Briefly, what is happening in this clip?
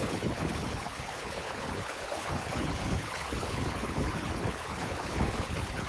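Water rushing steadily through a breach in a beaver dam.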